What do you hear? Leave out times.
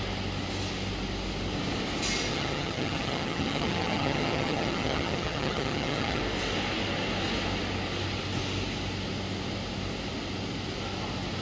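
Powder-coating line machinery running: a steady drone with a low hum.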